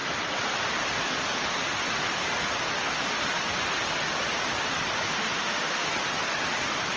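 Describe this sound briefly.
Shallow, fast river rushing over rocks and boulders in rapids: a steady, even rush of water.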